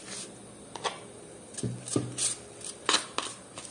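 Silicone pastry brush rubbing and dabbing butter over the top of a freshly baked bread in a metal baking pan: soft, irregular brushing strokes with light clicks, and a couple of dull knocks about two seconds in.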